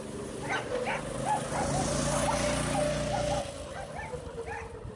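Go-kart's 212cc single-cylinder four-stroke engine running as the kart drives past: its drone builds to a peak midway, then fades as it pulls away. Over it comes a series of short animal calls.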